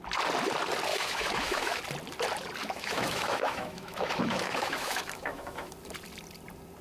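Hooked coho salmon thrashing and splashing at the water's surface beside the boat as it is gaffed, a run of splashes that starts a moment in and dies down over the last couple of seconds.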